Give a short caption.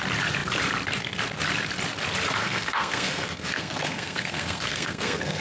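Roasted dirt crumbling from squeezing hands and showering into a basin of water.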